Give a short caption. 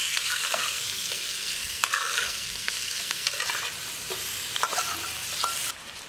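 Chicken pieces frying and sizzling in a nonstick wok while a metal spatula stirs them, scraping and knocking against the pan.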